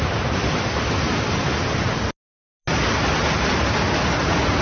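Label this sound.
flowing water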